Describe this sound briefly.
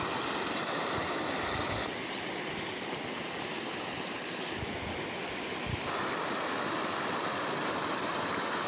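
Mountain stream rushing over rocks and pouring into a pool, a steady rushing noise.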